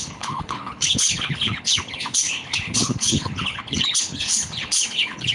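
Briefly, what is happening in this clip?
Budgerigar chattering in a fast, continuous stream of high chirps and squawks, with occasional sharp clicks.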